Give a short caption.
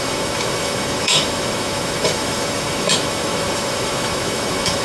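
A few isolated sharp clicks and taps of a hex key and hands against the metal gantry frame and filament holder of a 3D printer being assembled.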